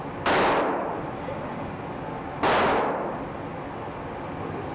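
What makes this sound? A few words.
gunshot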